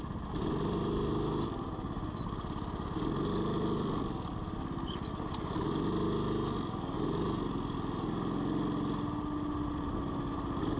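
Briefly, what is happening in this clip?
Go-kart engine running at speed, heard from the driver's seat.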